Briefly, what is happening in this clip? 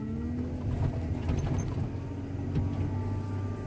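Diesel engine and hydraulic pump of a scrap material handler running, heard inside its cab, the hydraulic whine rising and falling as the grapple tears at a junked car.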